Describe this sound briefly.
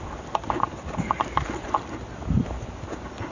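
Irregular knocks, taps and scuffs of a climber's hands and feet gripping and moving on bare rock.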